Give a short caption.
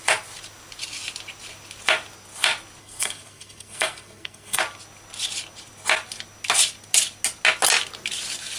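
Kitchen knife chopping hard coconut meat into small dice on a plastic cutting board.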